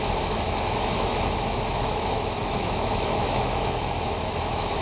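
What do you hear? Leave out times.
Cessna 150's four-cylinder Continental O-200 engine and propeller droning steadily in cruise flight, heard from inside the cockpit.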